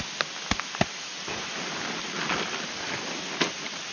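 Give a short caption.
Steady rush of a mountain stream.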